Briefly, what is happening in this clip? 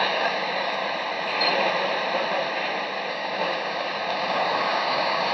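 Passenger-cabin ride noise of a moving city bus towing a passenger trailer.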